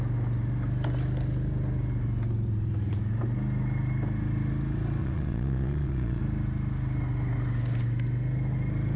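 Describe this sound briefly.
Quad (ATV) engine running under changing throttle, its pitch dropping and rising again several times, with occasional short knocks.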